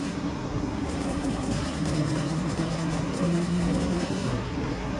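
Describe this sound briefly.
Graphite pencil scratching on drawing paper in repeated short strokes, over a steady low hum.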